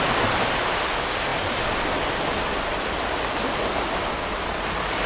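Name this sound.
ocean waves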